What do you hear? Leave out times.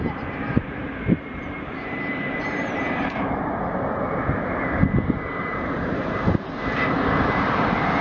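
Airbus A350-941 with two Rolls-Royce Trent XWB turbofans on landing approach, passing low overhead.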